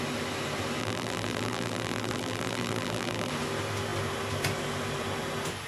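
Weiler Matador metal lathe running with a steady mechanical hum. There is one sharp click about four and a half seconds in, and the machine's noise drops away about five and a half seconds in as it is stopped.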